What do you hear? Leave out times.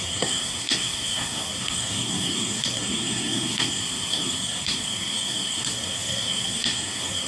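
Diamond painting drill pen tapping round resin drills onto the sticky canvas one at a time.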